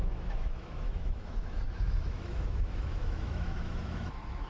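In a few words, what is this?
truck engine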